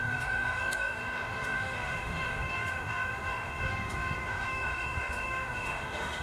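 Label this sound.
train horn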